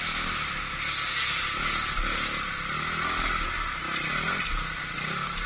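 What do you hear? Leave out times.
2005 Honda CRF450R's single-cylinder four-stroke engine being ridden hard, revving up and dropping back.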